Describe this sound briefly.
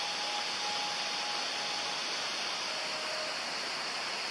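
Steady rush of flowing water at a hot-spring pool, an even hiss with no breaks.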